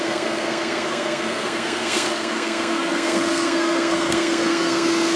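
A steady mechanical hum with a pitched drone, growing a little louder about two and a half seconds in, with a brief swish about one and a half seconds in and a faint click later.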